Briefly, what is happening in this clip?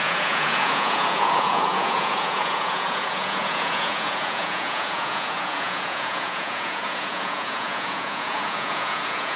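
Marx tinplate toy diesel locomotive in New Haven colours running on tinplate track.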